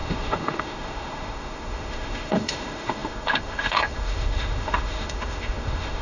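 Scattered clicks and knocks of a trimmed battery tray being fitted into place for a larger 12 V battery, with one sharp knock about two and a half seconds in and a short rattle about a second later.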